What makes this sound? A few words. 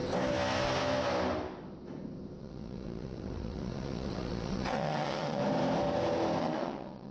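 power tool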